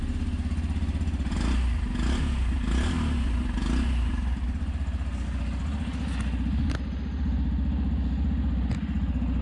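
Yamaha FZ-X's 149 cc single-cylinder engine idling steadily just after starting, with a bassy, smooth exhaust note.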